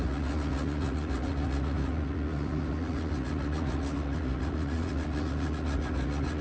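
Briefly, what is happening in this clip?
Small strokes of an abrasive rubbed back and forth over the metal frets of a 5-string bass guitar, smoothing out file and tool marks. A constant low hum runs underneath.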